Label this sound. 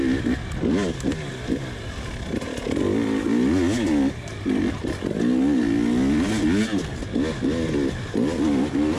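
motorcycle engine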